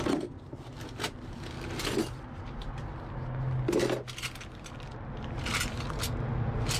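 Small hard objects being handled and set down: about five separate light knocks and clinks a second or two apart, the loudest a little past three and a half seconds in, over a steady low hum.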